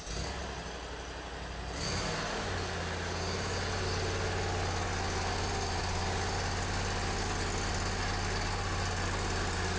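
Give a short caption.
Toro 708cc V-twin engine on a zero-turn mower starting up and running steadily. It has just been refilled after an oil change and is run briefly to fill the new oil filter.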